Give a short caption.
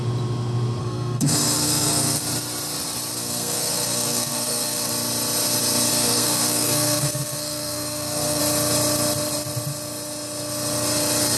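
Automatic pan-greaser / egg-wash sprayer turned on, spraying water through its nozzles.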